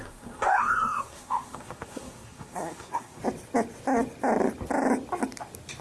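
Young Pembroke Welsh corgi puppies, about 25 days old, giving thin high squeaks and whines that waver in pitch near the start. Then comes a run of short rough puppy growls, loudest about three and a half to four and a half seconds in.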